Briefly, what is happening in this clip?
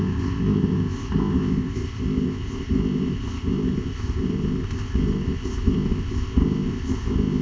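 Nursing mother cat purring steadily: a continuous, close, low rumble with a fine rapid pulse.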